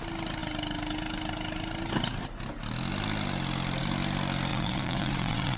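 Tractor engine running steadily with a dense, chugging hum. A low drone of several steady tones joins about two and a half seconds in.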